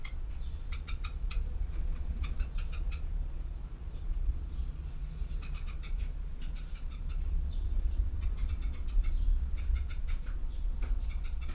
Saint Amand de Coly, little bird